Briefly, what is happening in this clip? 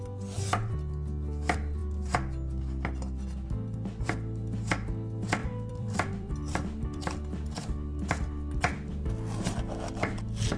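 Kitchen knife chopping vegetables on a wooden cutting board: a steady run of crisp blade strikes on the wood.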